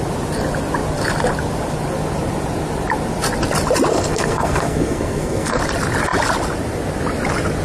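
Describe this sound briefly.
River water sloshing and splashing close by in short, irregular bursts, over a faint steady low hum.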